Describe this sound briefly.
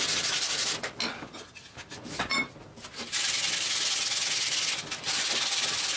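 Sandpaper rubbed by hand along a wooden axe handle in long, steady passes, stopping briefly several times.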